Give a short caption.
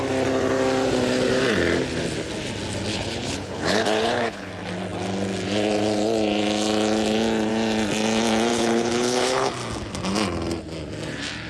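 A VW-powered tubular off-road race buggy's engine revving hard under load. It comes in three long pulls with its pitch climbing and dropping through throttle and gear changes, easing off between them.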